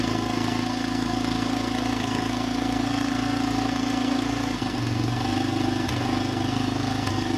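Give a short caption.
1992 Honda TRX250X ATV's single-cylinder engine idling steadily after a cold kick-start on choke, its first run in six months. Its speed shifts slightly a few times.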